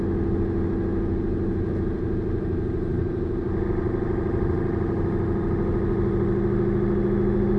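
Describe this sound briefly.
Mercedes-Benz O405N2 city bus's diesel engine running steadily.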